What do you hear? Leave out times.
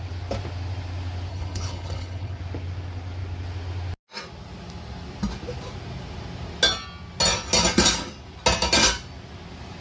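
A serving ladle and utensils knocking and clinking against a stainless steel cooking pot and a plate while food is dished out.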